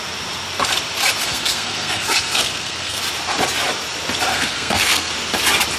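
Movement sounds of a wooden staff form: a series of short, irregular swishes and scuffs from the long staff being swung and thrust, the feet stepping and pivoting on a rubber court, and the loose uniform rustling.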